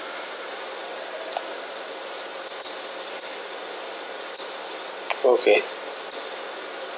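Computer mouse clicks, a few short soft clicks spread through the middle and end, over a steady high-pitched background whine. A brief murmured voice sound comes about five and a half seconds in.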